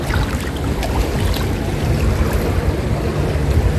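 Steady low rumble of wind on the microphone, with sea water washing and lapping at the shoreline.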